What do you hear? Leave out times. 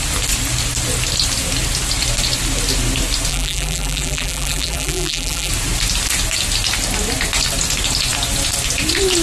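Garlic, chillies and lemongrass frying in oil in a wok: a steady sizzle with scattered pops and crackles.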